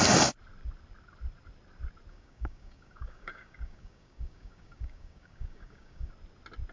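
About a second of loud wind noise on the microphone, which cuts off abruptly. Then faint, muffled low knocks come roughly every half second: water slapping the drums of a homemade pontoon boat moving on a river. A faint high steady tone runs under them.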